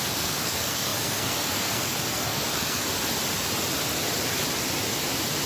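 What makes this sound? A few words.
waterfall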